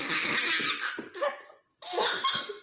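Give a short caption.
A baby laughing in several bursts of giggles.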